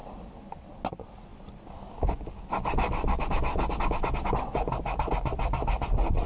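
A paper tissue rubbing quickly back and forth over the fabric of a car's sun visor, close by, starting about one and a half seconds in. A single sharp click comes about half a second in.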